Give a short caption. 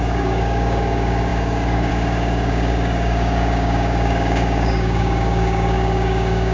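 Radiator-cooled engine driving a homemade vertical log splitter's hydraulics, running steadily with its note shifting slightly a few times.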